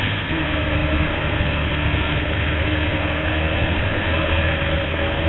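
ATV engine running at a steady pitch while the quad rides along a dirt trail, heard from a helmet-mounted camera.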